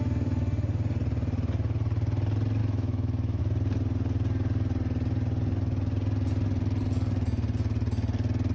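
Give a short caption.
A vehicle engine running steadily at an even speed with a fast, even pulse.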